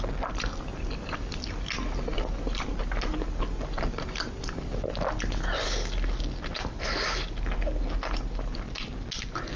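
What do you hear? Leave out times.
Crunchy bites and chewing of fried chicken, picked up close by a clip-on microphone: a dense run of irregular crackles and mouth sounds.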